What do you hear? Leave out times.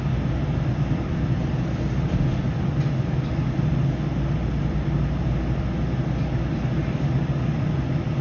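JR West 227 series electric train heard from inside motor car KuMoHa 227-13: a steady low hum while standing at the platform.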